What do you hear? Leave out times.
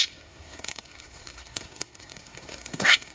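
Parrots at their tree-hollow nest giving loud, harsh screeching calls: a few short raspy squawks in the first part.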